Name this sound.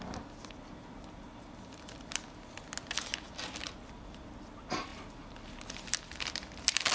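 cat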